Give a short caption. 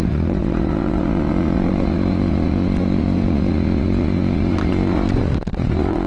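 Yamaha WR155R dual-sport motorcycle's single-cylinder engine running while riding over a gravel and grass track, its pitch rising and falling with the throttle.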